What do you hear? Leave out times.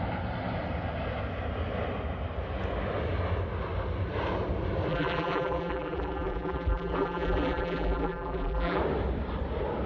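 Airbus Beluga XL's twin Rolls-Royce Trent 700 turbofans making a loud jet roar as the aircraft climbs away at take-off power.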